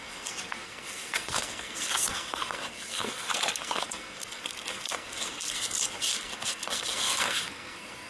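Plastic crackling and tearing in a string of sharp crinkles and clicks as fingers pick and peel the plastic seal off a CD case; it stops about seven and a half seconds in.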